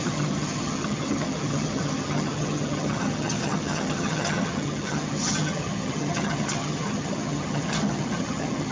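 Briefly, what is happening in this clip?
Kobelco SK200 hydraulic excavator's diesel engine running steadily under load, with scattered knocks and clatter of stones as the bucket pushes rocks and dirt down the bank. Rushing river water adds to the steady noise.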